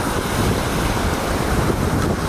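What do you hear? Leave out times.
Wind buffeting the microphone over the wash of waves at the shore, a steady low rumbling noise.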